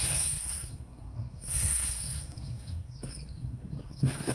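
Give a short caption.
Thermarest NeoAir X-Lite air mattress being inflated by mouth.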